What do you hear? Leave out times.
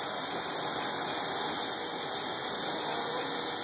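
T-Rex 450 electric radio-controlled helicopter hovering, its motor, gears and rotor making a steady high whine at an even level.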